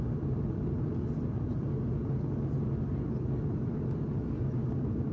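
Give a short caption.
Steady engine and airflow noise heard inside the cabin of an Airbus A330-200 airliner powered by Rolls-Royce Trent 700 turbofans: a constant low hum with no change in pitch or level.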